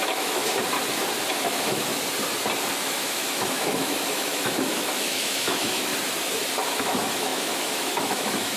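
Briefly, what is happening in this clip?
Bottle unscrambler with its conveyor and feed screw running: a steady mechanical hiss with many small clicks of bottles knocking along the line.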